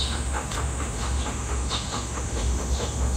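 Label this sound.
dog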